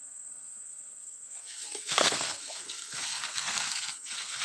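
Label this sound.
rustling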